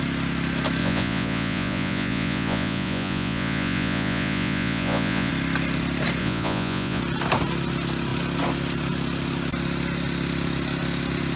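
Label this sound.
engine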